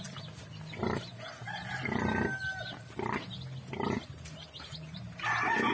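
Nursing piglets squealing in several short bursts, the longest and loudest near the end. Under them runs a low, steady, pulsing grunting from the suckling sow.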